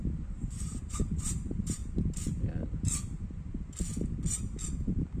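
Aerosol gun oil sprayed through a thin straw into a 1911 pistol barrel in about nine short hissing spurts, with light handling knocks of the barrel and can.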